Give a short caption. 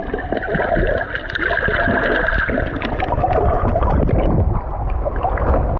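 Muffled underwater rumble and sloshing of sea water moving over a GoPro camera held just below the surface.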